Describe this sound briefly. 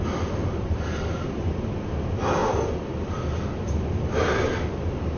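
A man breathing hard from the effort of flexing through bodybuilding poses.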